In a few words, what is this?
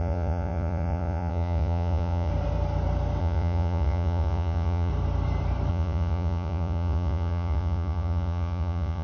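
tractor engine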